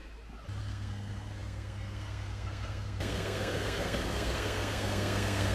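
A steady low rumble, joined about three seconds in by the even rushing hiss of a shallow mountain stream flowing over rocks.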